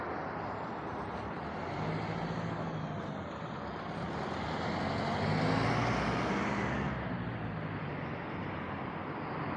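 Road traffic noise with a box truck's engine passing close by, growing louder to a peak about five and a half seconds in and then fading, over the steady hiss of tyres on the road.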